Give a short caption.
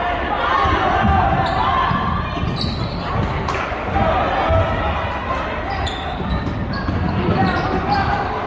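Spectators and players talking and shouting in a gym over a basketball bouncing on the hardwood court, with the echo of a large hall.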